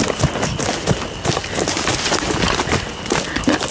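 Footsteps of someone running over the ground: an irregular series of thuds and scuffs.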